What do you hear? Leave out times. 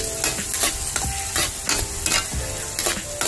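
Chopped garlic and onion sizzling in butter in a metal wok while a metal ladle stirs them, its edge clicking and scraping against the pan at irregular intervals.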